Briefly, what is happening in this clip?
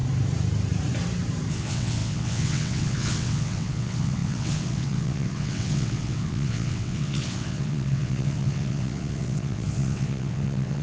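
A steady low engine hum, like a motor vehicle running.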